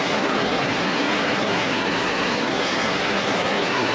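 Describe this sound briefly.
The Androscoggin River rushing below Great Falls, its high, muddy water churning around a concrete bridge pier, a loud steady roar of water.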